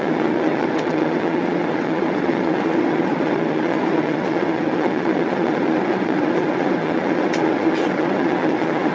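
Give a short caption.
Steady cabin noise inside a Boeing 767-300 airliner in flight: its engines and the rushing airflow merge into a constant hum that does not change, heard from a seat behind the wing.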